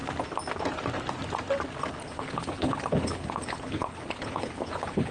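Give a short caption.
Hoofbeats of a pair of Hucul horses pulling a wagon on an asphalt road: a quick, uneven clatter of many sharp clip-clops.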